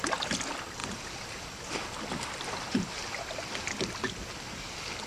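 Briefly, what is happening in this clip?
Lake water lapping and slapping against the hull of a fiberglass bass boat.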